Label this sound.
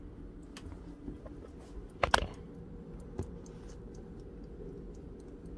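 clicks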